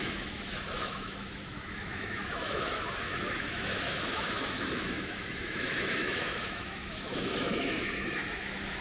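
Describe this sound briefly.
Small waves washing onto a sandy shore in slow swells, with wind buffeting the microphone and a faint steady low hum underneath.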